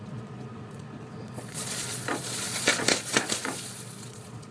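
Hands handling food on a cutting board: a crinkling rustle with several sharp clicks, starting about two seconds in and stopping about two seconds later, as carrots are set down on the board.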